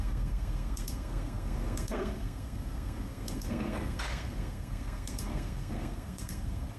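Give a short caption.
Computer mouse buttons clicking at irregular intervals, often two or three clicks in quick succession, over a low steady hum.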